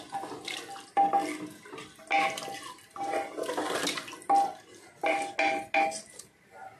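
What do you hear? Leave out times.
A wooden spatula stirring rice, peas and water in an aluminium pressure cooker: a string of uneven knocks and scrapes against the metal pot, each with a brief metallic ring.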